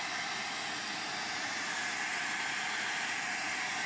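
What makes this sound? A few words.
hair dryer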